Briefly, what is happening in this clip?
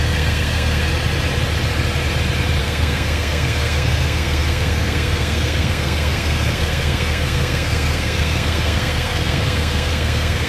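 Cabin sound of a Piper Cherokee 180D's four-cylinder Lycoming O-360 engine with the throttle closed for a power-off glide to landing: a steady low drone under an even rush of airflow.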